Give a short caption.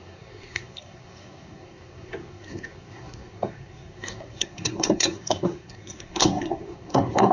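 Irregular clicks and knocks of plastic and metal parts as a washing machine's pulley assembly is handled and worked back onto its transmission gear and shaft.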